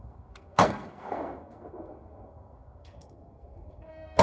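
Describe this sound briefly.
Shotguns fired at clay targets.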